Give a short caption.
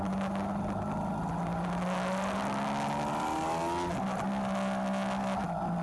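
Ducati sportbike engine under way on track, over heavy wind rush.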